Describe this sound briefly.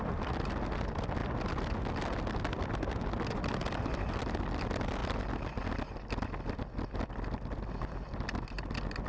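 Wind rushing over the action camera's microphone as a mountain bike rolls down a rough dirt and gravel track, with the bike's constant rattle and clatter over stones and ruts.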